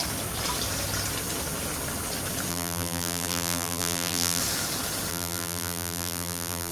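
Curry broth boiling steadily in a stainless steel pot, a continuous bubbling hiss, while vegetables are added to it.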